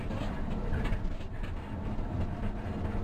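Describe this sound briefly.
Hino RK8 260 bus running at speed, heard from inside the front of the cabin as a steady engine and road rumble.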